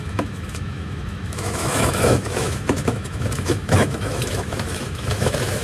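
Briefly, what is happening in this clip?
Cardboard shipping box being opened by hand: irregular scraping and rustling of cardboard with small clicks and knocks from handling, louder in a few stretches.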